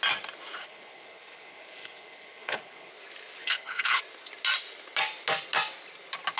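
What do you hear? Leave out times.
Metal utensil striking and scraping against a cooking pot: a few single knocks.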